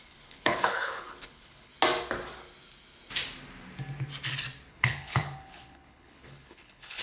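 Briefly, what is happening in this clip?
A ladle knocks and scrapes against a pot as it scoops thick soy milk stew, with the liquid sloshing.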